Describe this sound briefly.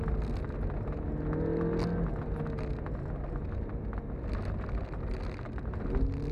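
Mazda MX-5's four-cylinder engine heard from inside the cabin as it is driven on snow, its revs climbing and dropping several times.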